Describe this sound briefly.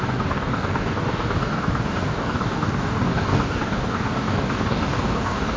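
Steady running of a small cargo ship's diesel engine as the vessel gets under way, with the hiss of propeller wash churning the water.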